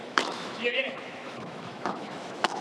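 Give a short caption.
Padel ball being struck by solid padel rackets and bouncing during a rally.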